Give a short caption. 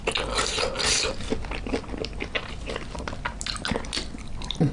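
Close-miked chewing of soy-marinated raw tiger prawn dipped in egg yolk and dipping sauce.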